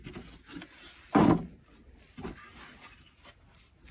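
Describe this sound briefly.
Framed paintings in a leaning stack being tipped forward one by one, their frames knocking against each other in a few short clunks with light rustling between.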